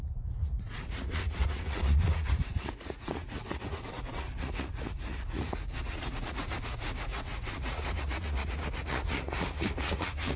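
A hand rubbing over a painted cotton cushion cover in quick, even, scratchy strokes, the sound of the stiffened painted fabric being worked by hand. There is a low bump about two seconds in.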